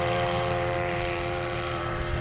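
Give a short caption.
Two-stroke gasoline engine and propeller of a 50cc Extreme Flight Extra 300 RC aerobatic plane in flight. Its pitch rises and falls several times as the throttle changes through the manoeuvres.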